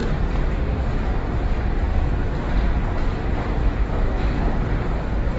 Zhongxiao Fuxing Station, Taipei city - Zhongxiao Fuxing Station
soundwalk in the Zhongxiao Fuxing Station, Sony PCM D50 + Soundman OKM II
信義區, 台北市 (Taipei City), 中華民國, 9 July 2013